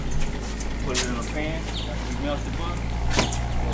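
Low, untranscribed talking from men working on a car, with a few sharp clicks (the loudest about three and a half seconds in) over a steady low rumble.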